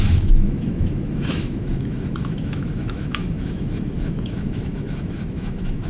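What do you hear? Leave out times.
A paintbrush scrubbing paint onto a small canvas.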